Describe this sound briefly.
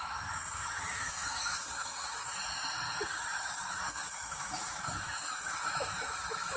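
Small hand-held hair dryer running steadily, blowing air onto a wet cat to dry it. It makes a constant rushing of air with a high whine over it.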